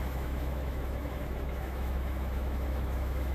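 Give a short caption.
Tour boat's engine running steadily underway, a constant low rumble with a steady hiss of water and air over it.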